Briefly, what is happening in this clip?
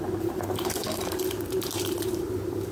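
Stainless steel kitchen vessels clinking and knocking on a glass-top gas stove.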